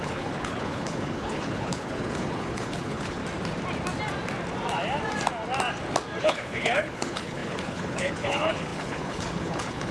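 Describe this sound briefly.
Many marathon runners' footfalls slapping on the road as they pass in a steady stream, over a background of indistinct spectator chatter.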